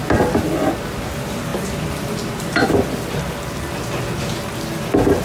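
Butter and sugar sizzling steadily in a frying pan under slices of bread toasting on low heat, with four short sharp knocks, the loudest two near the end.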